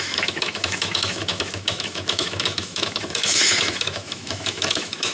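Screwdriver turning the long cylinder fixing screw through a mortice lock's faceplate into a euro cylinder, giving rapid, irregular metallic clicking and scraping.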